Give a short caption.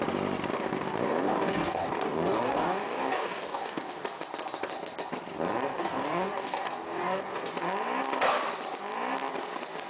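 Subaru Impreza WRX STI's turbocharged flat-four engine being revved through its exhaust.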